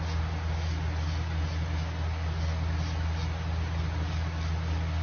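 Double-edge safety razor scraping through lathered beard stubble, faint over a steady low hum.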